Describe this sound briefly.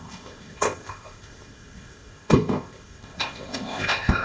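Metal cookware handled at a gas hob.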